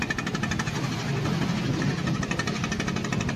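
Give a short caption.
A fishing boat's engine running steadily.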